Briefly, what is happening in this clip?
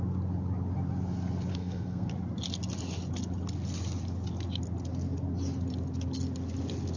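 Dog leash and collar metal hardware jingling in scattered short, faint clinks as the dogs move, over a steady low hum.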